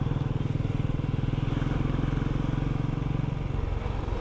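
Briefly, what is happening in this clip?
Royal Enfield Bullet's single-cylinder engine running as the motorcycle rides along the road, with an even, rapid beat.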